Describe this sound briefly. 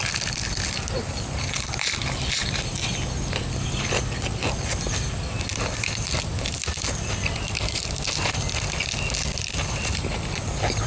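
A person chewing food close to the microphone, with irregular crisp crunches and mouth clicks that come in small clusters.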